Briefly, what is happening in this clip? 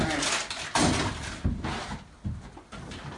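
Handling noise: a few knocks and clunks with rustling as things are picked up and set down.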